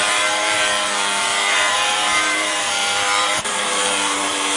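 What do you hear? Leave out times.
Scattered light metal clicks and knocks.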